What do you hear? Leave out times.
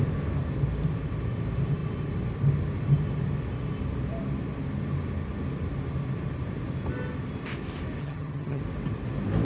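Street traffic heard while riding through a busy city street: a steady low engine hum with road noise.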